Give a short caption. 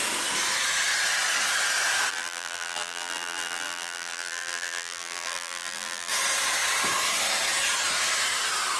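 Electric drill spinning a wire brush against the rusty steel rail of a pickup truck bed: a steady motor whine over scraping, the pitch wavering as the brush is pressed in and eased off.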